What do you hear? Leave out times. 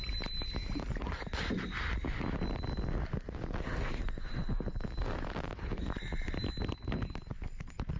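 Sea water sloshing and slapping against an action camera held at the surface, a loud steady low rumble broken by many small knocks.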